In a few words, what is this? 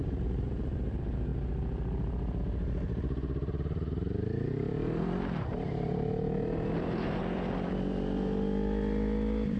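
motorcycle engine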